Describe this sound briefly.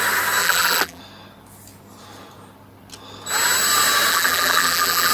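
Electric drill running as it drills out the rivets holding a diecast toy car's base plate.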